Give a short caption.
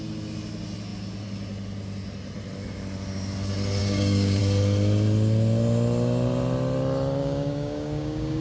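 Motorcycle engines accelerating hard out of a hairpin bend, the pitch climbing with engine speed and dropping sharply at upshifts.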